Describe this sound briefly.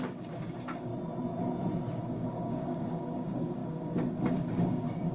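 NMBS AM62 electric multiple unit running, heard from its cab.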